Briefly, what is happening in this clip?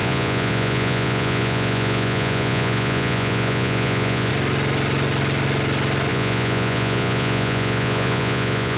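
Motor-driven meat grinding machine running steadily while meat is fed into it: a constant low mechanical hum.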